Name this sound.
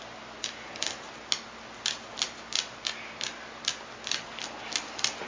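clicks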